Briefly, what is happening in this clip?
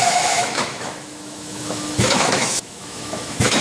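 Automatic tube filling and sealing machine running in a steady cycle.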